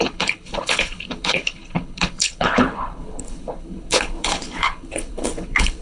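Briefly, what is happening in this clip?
Close-miked eating of cooked king crab: crunching and crackling as the shell is broken apart and the meat pulled out, mixed with wet chewing of the crab meat. Irregular clicks and crackles, busiest in a few stretches.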